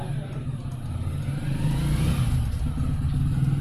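A motor vehicle engine running, a steady low hum that grows louder over the first couple of seconds and then holds.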